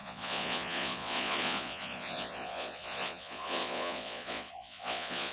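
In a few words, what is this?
plastic bag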